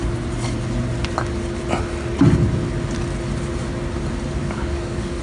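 Hands handling a rusted drum brake on a truck's front hub: a few small clicks and one sharper knock about two and a half seconds in, over a faint steady hum.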